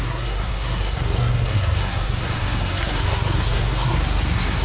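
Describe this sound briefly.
Side-by-side buggy's engine running as it drives through a rocky creek crossing, with water rushing and splashing around it. The sound grows gradually louder as the buggy comes closer.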